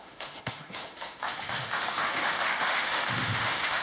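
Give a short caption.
Audience applauding.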